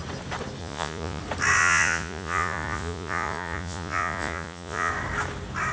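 A crow cawing repeatedly: about six harsh caws a little under a second apart, starting nearly one and a half seconds in, the first one the loudest.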